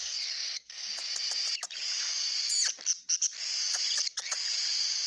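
Budgerigar warbling close to the microphone: a continuous scratchy chatter broken by short pauses, with a few quick chirps and clicks about two and a half seconds in.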